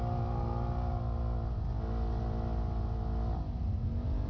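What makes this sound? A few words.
UTV engine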